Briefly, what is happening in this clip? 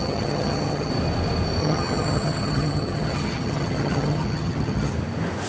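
Freight train with diesel locomotives passing, its wheels giving a steady high squeal against the rails.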